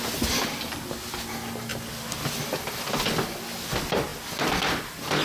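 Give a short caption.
Interior doors being handled.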